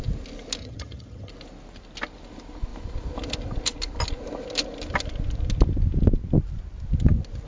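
Scattered metallic clicks and clinks over low thumps and rumble, as from handling steel parts of a truck rear axle.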